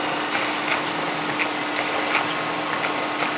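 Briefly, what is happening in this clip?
Erweka suppository filling machine running.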